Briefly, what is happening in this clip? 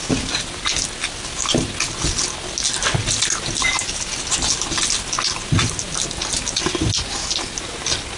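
A person eating rice and curry by hand, with soft chewing and wet mouth clicks.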